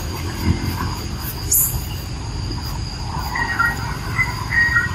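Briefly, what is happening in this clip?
Outdoor ambience of insects trilling steadily at a high pitch.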